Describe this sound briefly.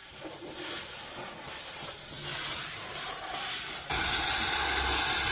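Gas cutting torch hissing steadily as its flame cuts through the steel of a truck chassis rail.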